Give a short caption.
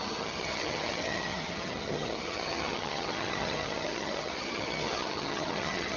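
Shark upright vacuum cleaner running on carpet.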